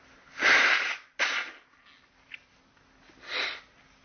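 Nose runny from pollen allergy: a sneeze of two loud breathy bursts, the second starting sharply, about a second in, then a sniff near the end.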